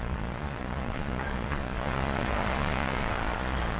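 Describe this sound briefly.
Steady wind rush and road noise on a bike-mounted camera while riding through city traffic.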